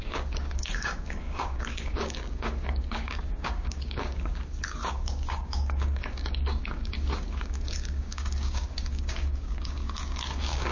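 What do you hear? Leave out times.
Close-up eating of a crisp, custard-filled crocanche (craquelin-topped cream puff): bites and open chewing with many small crackling crunches of the crusty shell, over a low steady hum.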